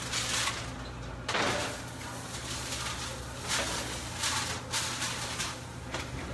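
A foil-covered baking dish being put into a kitchen oven: the oven door and metal rack handled, with one sharp knock about a second in, then lighter knocks and scrapes.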